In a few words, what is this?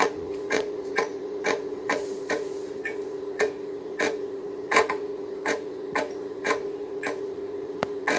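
fluorescent starter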